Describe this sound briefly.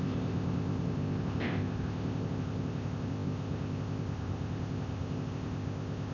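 A steady low hum with an even hiss under it, like a fan or appliance running.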